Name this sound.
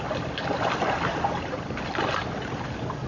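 water lapping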